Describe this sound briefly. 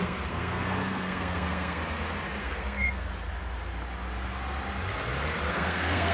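UAZ 4x4 off-roader's engine revving up and down several times as it spins its wheels through snow and mud slush, with the hiss of the tyres churning the slush.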